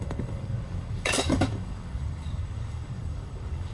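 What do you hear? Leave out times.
Dry ingredients are tipped and spooned into a glass mixing bowl. A run of light taps comes first.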